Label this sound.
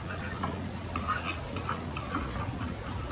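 stylus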